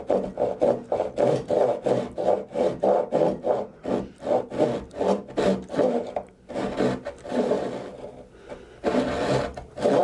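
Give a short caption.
Brass-backed hand saw cutting oak end grain in quick, short back-and-forth strokes, scoring a shallow starting kerf across the marked line of several stacked boards.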